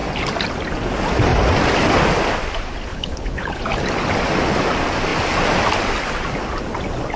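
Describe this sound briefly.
Ocean surf: waves washing in and drawing back in a steady hiss.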